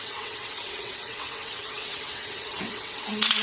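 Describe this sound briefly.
Water running steadily from a bathroom sink tap while hands scoop it onto the face.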